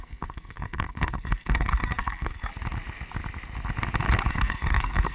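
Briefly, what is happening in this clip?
Mountain bike riding fast over a rocky desert dirt trail: wind rumbling on the camera microphone, with the tyres crunching over gravel and frequent knocks and rattles as the bike hits bumps.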